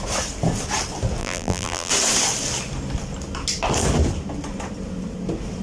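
Household handling sounds: rustling and light knocks, then a refrigerator door pulled open with a couple of sharp clunks about three and a half seconds in.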